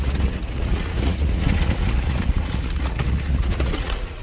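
Downhill mountain bike riding over a rough dirt trail: tyres rolling over dirt, stones and dry leaves, with the bike rattling and knocking in many small, irregular hits over the bumps, and a low wind rumble on the microphone.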